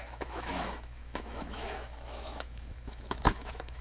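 Craft knife slicing through clear packing tape along the seam of a corrugated cardboard box, a dry scraping and tearing, broken by a few sharp clicks and a louder click about three and a half seconds in.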